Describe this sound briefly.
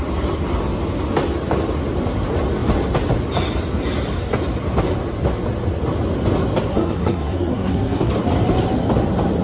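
A Keihan 800 series train runs into the station, growing louder as it nears and passes, its wheels clacking over rail joints and points.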